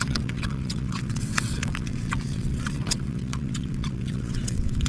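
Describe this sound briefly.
Grilled mantis shrimp shells cracked and peeled by hand, with chewing, making an irregular run of short, sharp crackles and clicks over a steady low hum.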